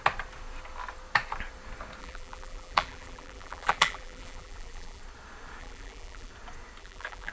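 A handful of separate computer keyboard keystrokes and mouse clicks, single sharp taps a second or so apart, over a faint steady hum.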